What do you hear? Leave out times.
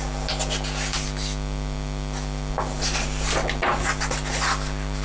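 Pages of a printed comic book turned by hand.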